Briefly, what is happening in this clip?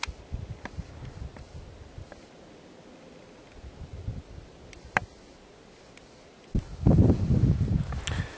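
Handling noise and rustling on a handheld camera's microphone.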